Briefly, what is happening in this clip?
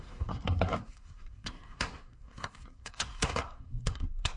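Handling noise from a plastic two-gang cut-in electrical box and its wires: irregular clicks, taps and rustles as the wires are fed into the box and the box is worked into the hole in the drywall.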